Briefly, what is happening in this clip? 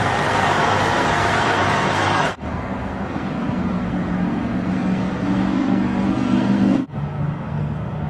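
City street traffic noise from passing and idling cars.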